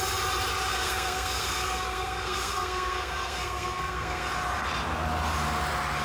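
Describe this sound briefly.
Freight train rolling across an elevated rail bridge: tank cars rumbling past with a steady high tone over them.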